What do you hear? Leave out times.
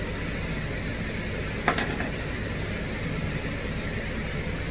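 A steady low motor hum.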